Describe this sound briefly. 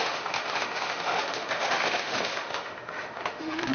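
Crinkling and rustling as loose plastic wiring connectors and their packaging are handled on a plastic-tarp-covered table, with scattered clicks and clatters.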